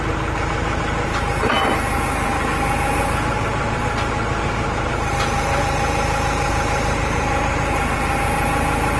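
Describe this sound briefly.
Tractor engine idling steadily.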